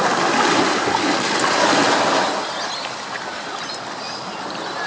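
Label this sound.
waves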